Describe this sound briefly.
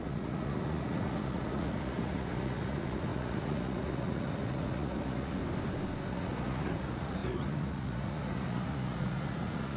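Triumph Street Triple R's three-cylinder engine running at steady moderate revs on the move, its pitch shifting a few times with throttle and gear changes, under a constant rush of wind noise.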